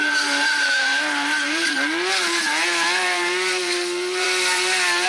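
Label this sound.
motorcycle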